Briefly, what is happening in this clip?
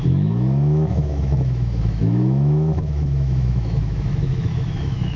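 Exhaust of a 2013 Ford F-150 with the 3.5-litre EcoBoost twin-turbo V6 and a resonator delete, revved in repeated blips.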